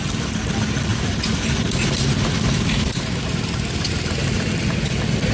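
Small stationary engine running steadily, with a few sharp clicks.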